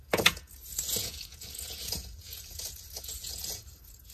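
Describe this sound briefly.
Costume jewelry being handled by hand: scattered light metallic clicks and clinks.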